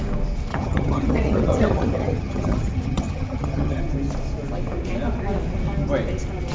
Appleton, WI, USA - Tunnel between Memorial Hall and Wriston
Walking in the underground tunnel between Memorial Hall and Wriston. There are a couple of different rooms, which hopefully you can hear on the recording–the buzz as we approach a machine at 0:10 and 0:46 which intensifies until 0:59, a door closes behind us at 0:15. Note how echoey it is at 0:29, but out footsteps around 1:07 sound very deadened.